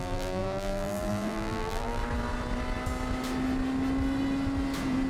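Motorcycle engine under way, its note rising slowly and steadily for several seconds and levelling off near the end, with wind rumble on the microphone.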